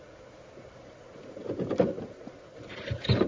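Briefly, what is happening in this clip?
Traxxas TRX-4 Defender RC crawler, with its Hobbywing Fusion motor, driven against a rock.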